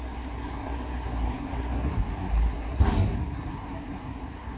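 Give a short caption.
Garbage truck's diesel engine running with a steady low rumble as its hydraulics lower the raised body, with a few loud knocks.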